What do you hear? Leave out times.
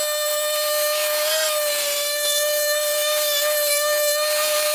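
Parkside PMFS 200 C3 multi-function sander, fitted with its rectangular orbital-sander base, running at maximum speed and sanding paint off a wooden board, its motor pitch dipping and recovering as it is pressed onto the wood.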